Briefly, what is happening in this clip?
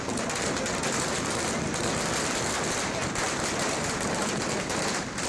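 Ground fireworks going off in a fast, continuous crackle of many small bangs, like rapid gunfire, loud and steady without a break.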